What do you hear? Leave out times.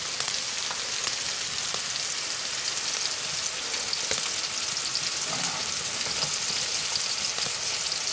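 Home fries bubbling in hot oil in a cast iron pot and deer steaks sizzling in a cast iron skillet, with scattered clicks and scrapes of the utensils against the pans.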